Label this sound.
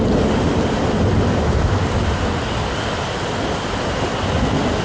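thunder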